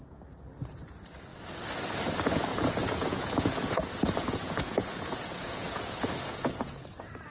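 Feijoa tree being shaken: leaves and branches rustle, and several ripe fruits thump one after another onto the grass in the middle.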